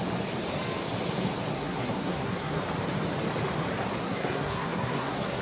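A steady, even rushing noise with no separate events in it.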